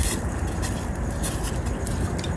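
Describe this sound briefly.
Wood fire burning in a stacked-brick rocket stove: a steady rushing noise with occasional sharp crackles and pops.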